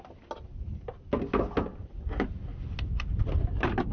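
Irregular clicks and knocks of gear being handled and set down, with a power cord being plugged into a portable power station.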